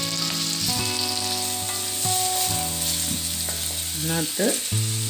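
Chopped onions sizzling as they fry in hot oil in a kadai, stirred with a wooden spatula. Steady low held tones sound underneath.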